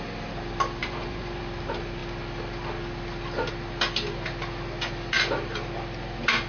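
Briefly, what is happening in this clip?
Metal cooking pots, lids and utensils clinking and knocking now and then.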